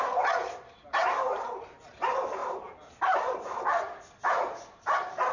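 Police dog barking repeatedly, about one loud bark a second.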